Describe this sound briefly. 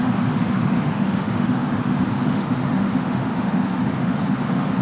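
Steady outdoor background noise with a continuous low hum; no distinct putter strikes stand out.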